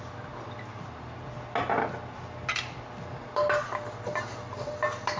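Wooden spatula knocking and scraping against a carbon steel wok as oil is spread around it: a series of sharp taps starting about one and a half seconds in, several with a brief metallic ring from the wok.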